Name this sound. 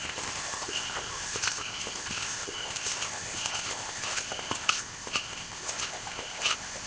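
mortar and pestle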